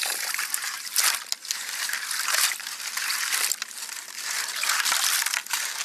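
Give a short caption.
Water pouring and splashing into a steel bowl as raw sea crabs are washed in it by hand.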